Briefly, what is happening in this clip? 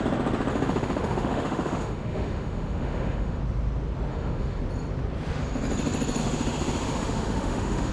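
Pneumatic jackhammer hammering in two long bursts.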